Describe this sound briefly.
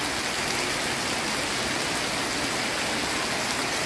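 Rain dripping off a roof and splashing onto a wet hard floor: a steady, even hiss of many drops that does not let up.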